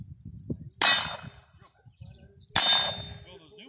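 Two loud metallic clangs about a second and three-quarters apart, each ringing out briefly with a bright tone, like struck steel.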